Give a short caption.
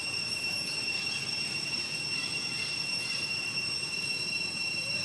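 Steady high-pitched insect drone, one unbroken tone with a fainter higher overtone, over a background of outdoor ambience.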